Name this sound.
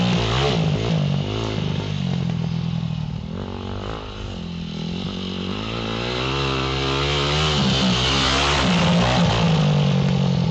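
dirt bike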